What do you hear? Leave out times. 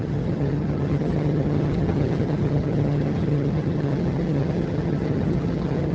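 Steady wind rush on a helmet-mounted microphone while riding a motorcycle at road speed, with engine and road noise underneath.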